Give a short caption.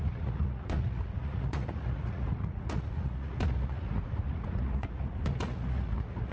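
Aerial firework shells bursting in a continuous barrage: a dense low rumble of booms, cut through by frequent sharp bangs and crackles.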